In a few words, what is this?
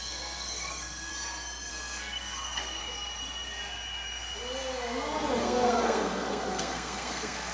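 voice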